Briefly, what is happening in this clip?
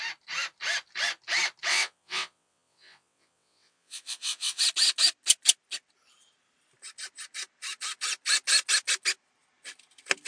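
Cordless drill driving screws through small metal brackets into a plywood subfloor. It comes in four runs of rhythmic clicking, slower in the first run and quicker in the later ones.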